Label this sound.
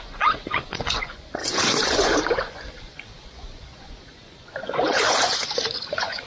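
water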